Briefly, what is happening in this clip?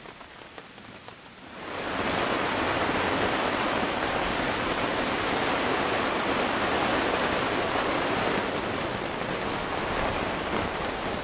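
Heavy typhoon rain falling steadily on a camping tarp and tent.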